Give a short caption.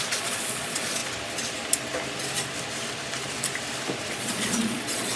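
Eating sounds: spoon and fork clicking and scraping on a plate, with chewing of fried duck and rice, in many short sharp clicks.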